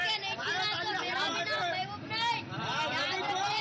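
A boy's raised voice speaking rapidly, with other voices babbling behind it, in a low-quality recording.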